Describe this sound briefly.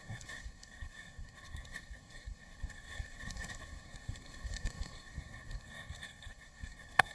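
Mountain bike ridden over a rough dirt trail, heard from an action camera on the rider: a constant jolting low rumble and rattle, with wind on the microphone.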